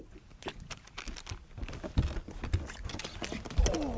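Scattered light clicks and knocks, with a dull thump about two seconds in and another near the end, from handling and movement on the deck of a fibreglass bass boat: the camera being picked up and jostled.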